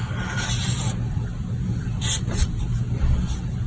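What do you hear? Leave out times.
Felt-tip marker drawing on paper, faint.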